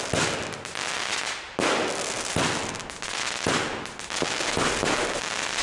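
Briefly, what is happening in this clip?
Pyroland '4 vor 12' consumer firework battery (cake) firing a long volley of shots and bursts.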